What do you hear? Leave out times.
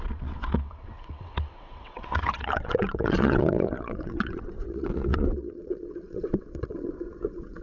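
River water gurgling and rushing with a deep rumble, broken by scattered knocks and scrapes.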